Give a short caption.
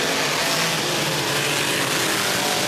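Engines of 358 Modified dirt-track race cars running loud and steady, with voices talking close by over the engine noise.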